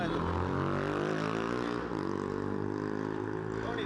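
A motor vehicle's engine running close by in street traffic, holding a steady pitch with a brief dip about halfway through.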